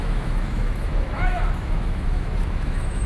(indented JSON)
{
  "title": "Sec., Donghua St., Beitou Dist., Taipei City - Traffic noise",
  "date": "2012-11-03 10:14:00",
  "latitude": "25.11",
  "longitude": "121.52",
  "altitude": "10",
  "timezone": "Asia/Taipei"
}